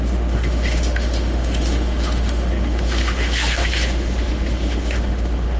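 Water poured from a plastic pitcher into an empty non-stick pot, splashing steadily on the pot's bottom, heaviest about three and a half seconds in as the pitcher is tipped further.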